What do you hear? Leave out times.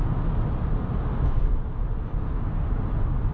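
Steady road and wind noise inside the cabin of a 2022 GMC Sierra 1500 Denali pickup cruising at highway speed: an even, low rumble of tyres on pavement with a softer hiss above it.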